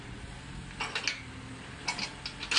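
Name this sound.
excavator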